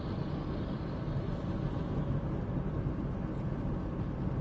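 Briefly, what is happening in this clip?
Car cabin noise while driving.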